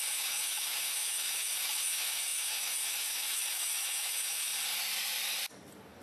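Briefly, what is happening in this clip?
Angle grinder running steadily as it grinds the rivet pin heads off a link of a worn motorcycle drive chain, to break the chain for removal.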